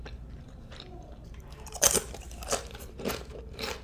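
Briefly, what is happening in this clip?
Close-miked eating: chewing with many short crunchy bites.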